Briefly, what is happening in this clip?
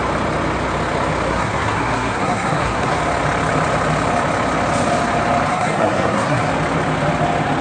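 Fire rescue truck's diesel engine running steadily as the truck passes slowly close by.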